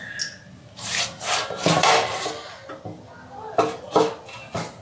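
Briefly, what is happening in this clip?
Silicone pastry brush dabbing and rubbing melted ghee over phyllo sheets in an aluminium baking tray: soft brushing with irregular light taps and clicks.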